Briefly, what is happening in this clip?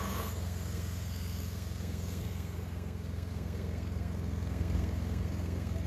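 Large engine idling steadily, a low even hum.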